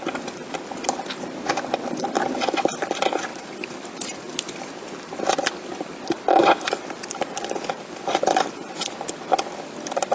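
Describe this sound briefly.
A dollar bill crinkling and rustling faintly as fingers fold and crease it, with scattered sharp crackles.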